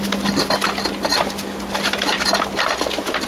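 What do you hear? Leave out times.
Irregular small taps, scrapes and rustles as a rubber mower-deck drive belt is pulled and looped around the pulleys of a Grasshopper mower deck, the belt knocking and dragging against the pulleys and the steel deck. A steady low hum runs underneath.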